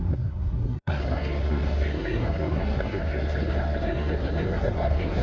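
Wind buffeting the microphone over the low rumble of a moving scooter. Just under a second in, the sound drops out for an instant, and then men's voices talk over the steady ride noise.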